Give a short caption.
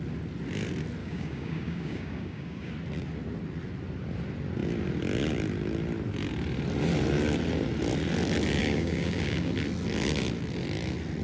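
Several racing ATV engines revving hard as the quads accelerate, their pitch rising and falling with each throttle change.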